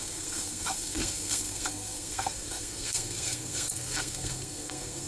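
Wooden spatula stirring and scraping semolina (suji) being roasted with vegetables in a nonstick pan: a soft gritty scraping broken by scattered light clicks of the spatula against the pan, the sharpest a little past the middle.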